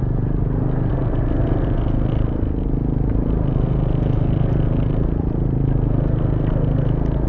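Honda ADV scooter's engine running steadily while riding over a rough dirt road.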